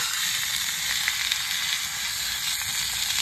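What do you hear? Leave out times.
Meat sizzling as it fries in a small ceramic-coated frying pan on a portable gas canister stove. The sound is a steady frying hiss that jumps abruptly in level a few times.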